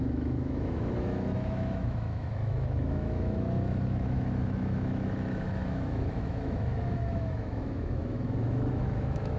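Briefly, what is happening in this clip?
ATV engine running under way, its revs going up and down.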